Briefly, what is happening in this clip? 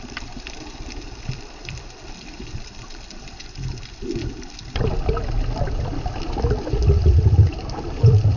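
Underwater ambience: a steady wash of moving water.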